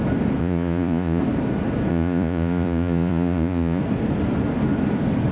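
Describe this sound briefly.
Steady cabin noise inside an Airbus A321-200 airliner descending toward landing: a constant engine and airflow roar with a faint whining tone that drifts slightly up and down in pitch.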